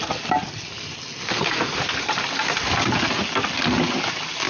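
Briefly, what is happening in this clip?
Wooden formwork boards being pried and knocked off a concrete post with a steel rebar bar: irregular knocks, clatters and scrapes of wood and metal, some in quick clusters, over a steady hiss.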